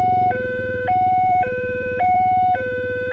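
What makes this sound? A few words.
level-crossing siren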